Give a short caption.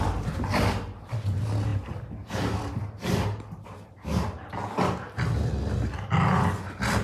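A Labrador Retriever and a German Shepherd play-fighting over a pillow: repeated rough dog growls, mixed with scuffling and many short thumps of paws and bodies on a mattress.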